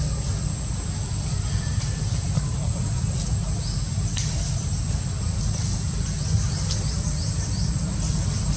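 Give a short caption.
Outdoor forest ambience: a steady high-pitched insect buzz with short, faint rising bird chirps, over a steady low rumble.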